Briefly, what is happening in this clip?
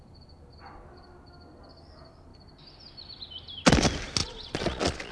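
An insect, cricket-like, chirping in a high, even, rapid pulse over a low hum.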